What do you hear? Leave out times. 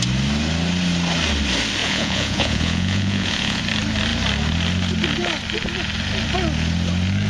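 Jeep Wrangler Unlimited's engine revving up and down over and over as it crawls over rock ledges.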